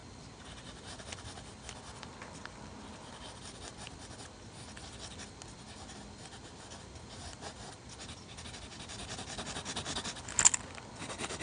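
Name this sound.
pencil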